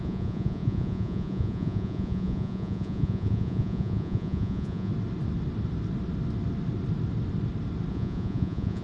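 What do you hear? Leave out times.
Steady cabin noise of a jet airliner in flight.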